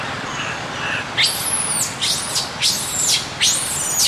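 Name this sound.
bird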